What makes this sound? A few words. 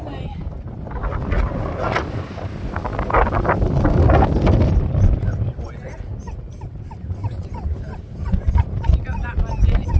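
wind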